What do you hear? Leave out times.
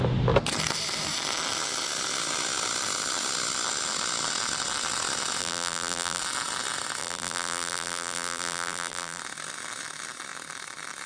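MIG welding arc from a Tweco spool gun laying aluminum wire into a T-joint.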